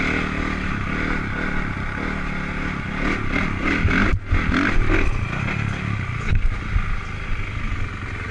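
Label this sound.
dirt bike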